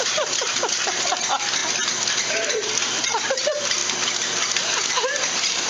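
Treadmill running under a dog: a steady hiss, with many short, faint squeaky tones over it.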